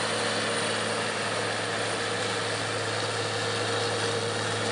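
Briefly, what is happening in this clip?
John Deere 9520 tractor's six-cylinder diesel engine running steadily under heavy pulling load with a Brillion Puli-Mulcher.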